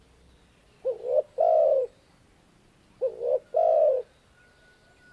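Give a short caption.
Male spotted dove (tekukur) in breeding condition cooing: a short phrase of a few quick notes ending in a fuller coo.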